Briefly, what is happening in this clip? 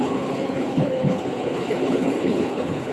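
An R160 subway car running, heard from inside the car with its HVAC not running: steady wheel and track rumble with a few knocks.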